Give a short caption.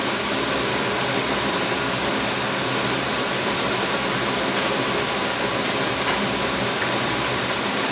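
Patties deep-frying in a pan of hot oil, a steady sizzle, over the steady hum of a fan running. A few light clicks as a slotted spatula touches the pan.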